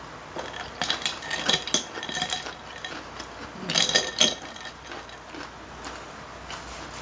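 A long metal spoon clinking against a glass and its ice cubes as an iced drink is stirred, in two rapid runs of bright, ringing clinks.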